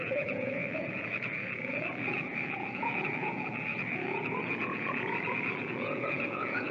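Dense chorus of frogs croaking: a steady high trill over lower, wavering calls.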